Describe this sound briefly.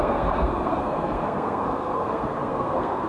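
Steady wind buffeting the microphone over the wash of surf breaking on a shallow reef.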